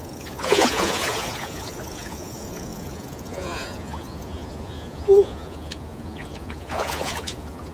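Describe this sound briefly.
A big hooked fish thrashing and splashing at the surface close to the bank, in three short splashy bursts.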